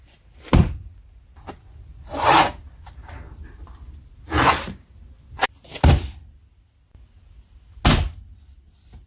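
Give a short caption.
Packing noises: a cardboard mailer handled and folded, with sharp knocks and a few short rasps of packing tape pulled off the roll.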